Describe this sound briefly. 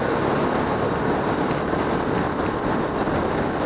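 Steady wind and road rush from a moving motorcycle, its engine running under the noise.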